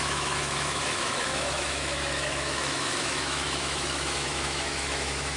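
Boat engine running steadily, a loud, even low hum that does not change.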